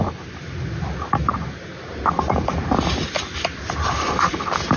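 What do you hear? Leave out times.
Handling noise from a phone moved about inside a combine: irregular clicks, knocks and scrapes.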